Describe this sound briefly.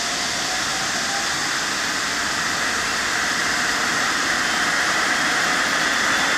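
An ADAC rescue helicopter's turbine engines running up on the ground before lift-off: a steady jet-like whine that grows steadily louder.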